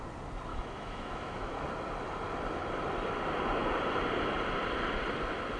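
Sea surf washing up the beach: a steady rushing hiss that builds gradually and is loudest a little past the middle.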